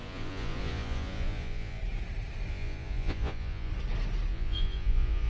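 Mahindra Bolero pickup driving, heard from inside the cab: a steady low engine and road rumble. A few light clicks or knocks come about three seconds in and again near the end.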